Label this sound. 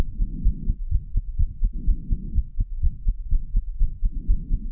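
heartbeat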